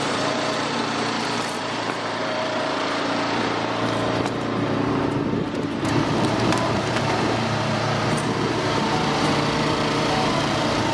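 Portable sawmill's engine running steadily.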